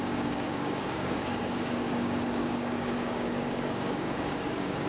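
Steady mechanical hum with a hiss over it and one constant low tone, like a household fan or air-conditioning unit running.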